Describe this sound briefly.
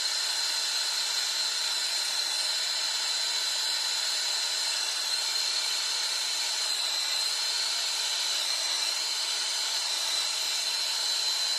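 Brazing torch burning steadily, a loud even hiss with a thin high whistle through it, as its flame heats the copper liquid-line joint on an air-conditioner evaporator coil.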